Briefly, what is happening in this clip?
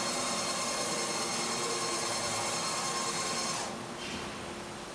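Hwacheon D2-5AX machining centre's automatic work changer in its cycle.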